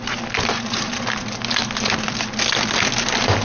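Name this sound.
plastic bag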